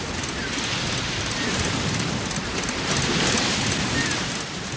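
Soundtrack effect of a storm at sea: a steady rush of wind and rain, swelling slightly through the middle and easing near the end.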